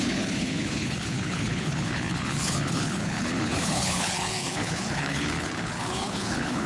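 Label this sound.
motorcycle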